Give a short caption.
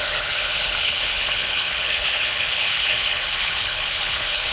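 Electric drive motor and gearbox of a homemade remote-control toy tractor whirring at full power as it drags a weight-transfer pulling sled.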